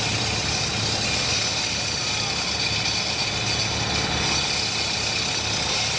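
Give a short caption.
Walk-behind road cutter driven by a Kubota single-cylinder diesel engine, running with a pulsing low chug.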